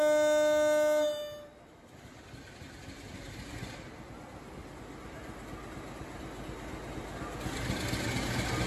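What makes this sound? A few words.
diesel locomotive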